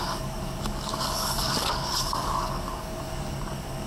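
A page of a picture book being turned by hand: a soft paper rustle that swells to a brief swish about two seconds in, followed by a small click.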